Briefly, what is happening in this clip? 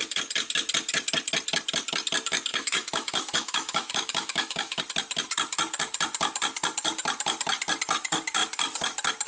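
A fork whisking eggs in a glass measuring cup: a fast, even run of clicking strokes as the tines strike the glass.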